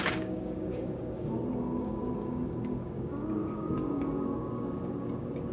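A brief crinkle of the aluminium foil lining a baking tray as a ball of cookie dough is set down on it, about a quarter second in. After that there is only faint low background sound.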